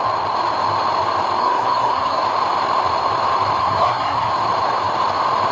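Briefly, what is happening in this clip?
A car driving: a steady hum of road and engine noise.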